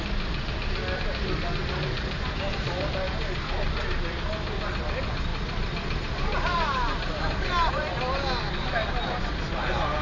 Dongxing, Lunbei Township - Whistle sound
Matsu Pilgrimage Procession, Traffic sound, Firecrackers and fireworks, A lot of people, Directing traffic, Whistle sound
Yunlin County, Taiwan